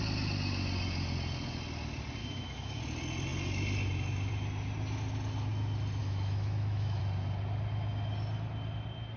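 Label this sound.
diesel engine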